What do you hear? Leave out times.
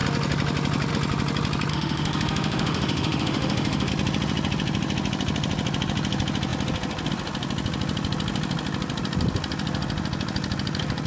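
Two-wheel walking tractor's single-cylinder diesel engine running steadily as it works a flooded paddy, fading gradually as the tractor moves farther away.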